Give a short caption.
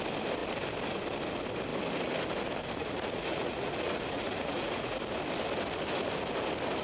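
Steady wind rush over a helmet-mounted camera's microphone at road speed, mixed with the running of a BMW F800GS motorcycle's parallel-twin engine.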